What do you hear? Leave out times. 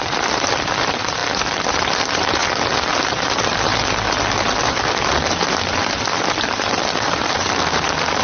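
Steady rain falling on open lake water: a dense, even hiss of countless small drops splashing on the surface.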